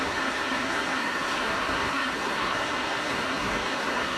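Vertical machining center running a circular pocket program in the air, with no material being cut: the spindle turns at 4000 rpm while the axes feed, a steady whirring hiss.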